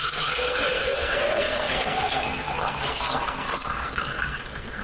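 Water poured in a steady stream into a tall clear plastic cylinder, filling it.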